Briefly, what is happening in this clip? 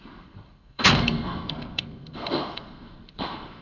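Padel rally.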